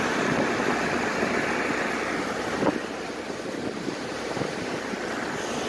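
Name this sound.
ferry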